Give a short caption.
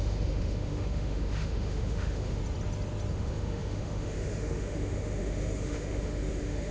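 Steady low outdoor rumble with a few faint, sharp snaps of a horse tearing grass as it grazes.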